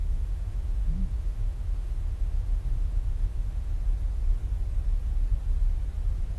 Marloes and St. Brides, UK - european storm petrel ...
Skokholm Island Bird Observatory ... storm petrel quiet calls and purrings ... lots of space between the calls ... lavalier mics clipped to sandwich on top of bag ... calm sunny evening ...
16 May, 23:00